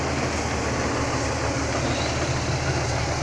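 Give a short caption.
Rice threshing machine running steadily as rice sheaves are fed in: a low, even engine hum under a constant rushing noise.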